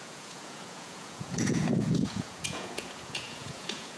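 Metal tools and engine parts being handled on a workbench: a short clatter about halfway through, then a few sharp metallic clinks.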